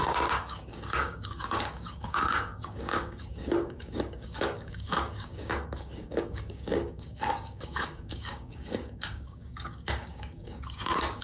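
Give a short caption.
A person chewing a piece of crunchy, gritty baked Mexican clay pot close to the microphone: a bite.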